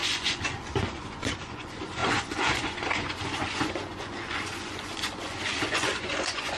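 Cardboard and paper handling: a small cardboard mailer box being closed, then a flat cardboard box blank handled and folded, with scattered taps and rustles and one sharp tap about a second in.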